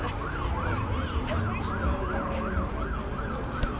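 Emergency-vehicle siren in its fast yelp mode, its pitch sweeping up and down about three times a second without a break.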